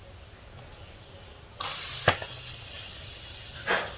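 A CO2 inflator blasts gas into a tubeless road tyre: a sudden loud hiss about two seconds in, broken by a sharp crack typical of the tyre bead snapping onto the rim. A weaker hiss then carries on, with another short loud burst of gas near the end.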